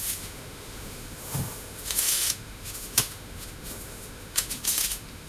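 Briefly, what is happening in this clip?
Hands placing and pressing sugar-coated dough balls onto a parchment-lined baking tray: scattered rustles and scrapes of the paper and sugar.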